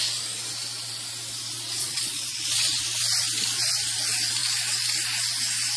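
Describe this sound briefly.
Aerosol spray paint can hissing steadily as a light first coat is sprayed.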